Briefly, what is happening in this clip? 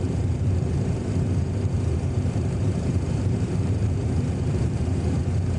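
Boeing 737 Classic full flight simulator reproducing the engines at takeoff thrust with runway rumble during the takeoff roll: a loud, steady, deep rumble.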